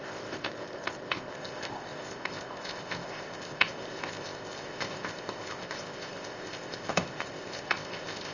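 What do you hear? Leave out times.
Vegetable caponata of eggplant, peppers and tomato cooking gently in a nonstick frying pan, with scattered soft pops and ticks.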